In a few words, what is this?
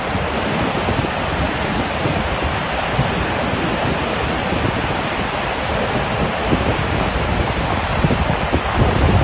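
rain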